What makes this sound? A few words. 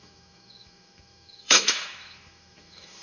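rifle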